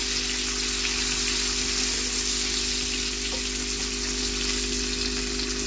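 Chopped onions and cumin seeds sizzling steadily in hot oil in a pan while being stirred and sautéed with a silicone spatula, an even frying hiss. A steady low hum runs underneath.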